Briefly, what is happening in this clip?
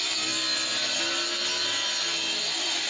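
Homemade mini table saw, a 775 DC motor driving a small cutting blade, running and sawing through a thin board fed against the fence. It is a steady whine whose pitch repeatedly dips and recovers as the blade bites.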